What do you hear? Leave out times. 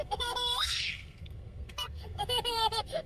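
A toddler laughing hard in quick repeated bursts.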